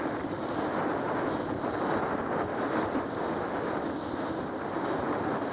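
Wind buffeting the microphone over the steady rush of water and waves along the hull of a small motorboat running through rough chop, with the boat's engine running underneath.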